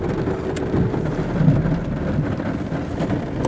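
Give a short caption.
Heavy rain falling on a vehicle's closed side window and body, heard from inside the cab as a steady hiss with small scattered ticks.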